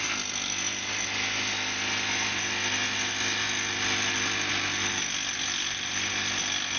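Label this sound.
jackhammer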